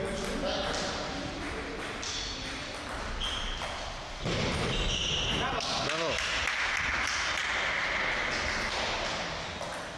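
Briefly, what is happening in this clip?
Table tennis rally: the ball clicking sharply off the bats and the table in quick back-and-forth exchanges, with voices in the hall behind.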